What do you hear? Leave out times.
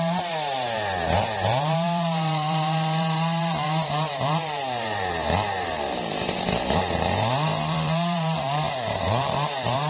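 STIHL MS 381 two-stroke chainsaw cutting wood.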